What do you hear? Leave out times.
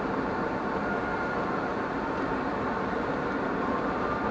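Steady engine and tyre noise of a moving vehicle heard from inside its cabin.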